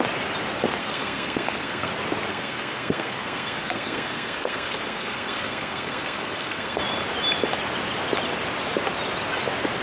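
High-heeled boots clicking on wet asphalt, single steps at uneven intervals, over a steady hiss of rain.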